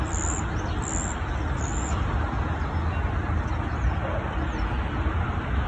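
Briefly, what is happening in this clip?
Steady rumble of distant road traffic.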